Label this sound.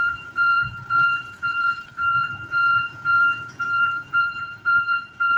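dump truck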